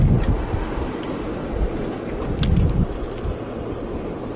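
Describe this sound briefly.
Wind buffeting the camera microphone, giving a steady rushing noise.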